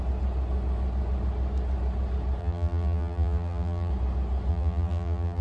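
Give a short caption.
Inside the cabin of a New Flyer Xcelsior XD40 city bus under way: the Cummins ISL9 diesel engine's steady low drone with road and tyre noise.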